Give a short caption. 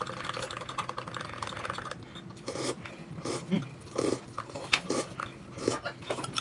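A bowl of noodles being eaten: chopsticks click and knock against the bowl, with chewing.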